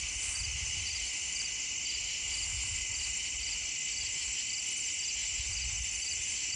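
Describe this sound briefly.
Night insect chorus of crickets trilling steadily, several overlapping at different high pitches, one giving a quick repeated chirp.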